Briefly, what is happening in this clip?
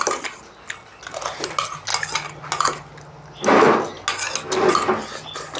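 Metal spoons and forks clinking and scraping against ceramic bowls as two people eat instant noodles, with a few slurps of noodles among the clinks.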